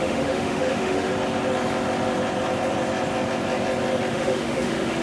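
Aquarium pump running: a steady hum of several tones over an even hiss of moving water.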